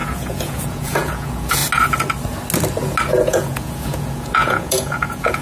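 Scattered light clicks and taps of a TV antenna's cable plugs and plastic parts being handled, over a faint steady low hum.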